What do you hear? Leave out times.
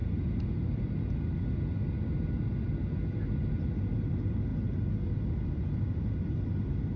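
Steady in-cabin roar of a Boeing 737-800 on approach with flaps extended: deep engine and airflow rumble from its CFM56-7B turbofans, with faint steady whining tones above it.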